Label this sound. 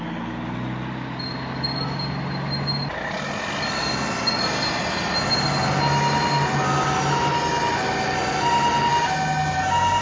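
siren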